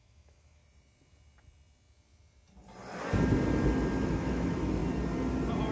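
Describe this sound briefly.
Mr. Heater Contractor Series 125,000 BTU/hr forced-air torpedo heater switched on: a couple of clicks.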